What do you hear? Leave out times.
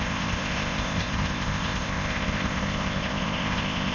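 Kubota B7100's three-cylinder diesel engine is started.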